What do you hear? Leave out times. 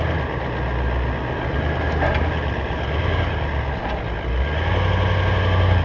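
Four-wheel-drive engine working at low speed up a rutted dirt track.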